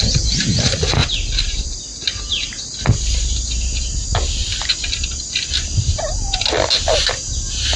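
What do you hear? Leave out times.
Light, irregular metallic clicks and clinks of steel tiller tines, brackets and bolts being handled and fitted onto a tine hub, over a steady high chirring of insects.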